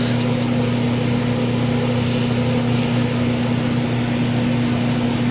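Electric desk fan running with a steady low hum. A sharp click right at the start and a few faint ticks come from the plastic frame of a mobile phone being handled during disassembly.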